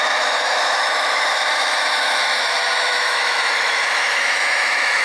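Radio-controlled construction model's electric drive running steadily: a continuous motor-and-gear whine that drifts slightly in pitch.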